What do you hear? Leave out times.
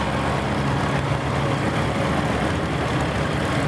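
Engines of a line of vintage farm tractors (Oliver, Allis-Chalmers and Farmall) running as they drive past one after another.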